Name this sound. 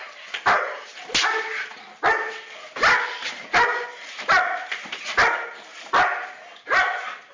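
dog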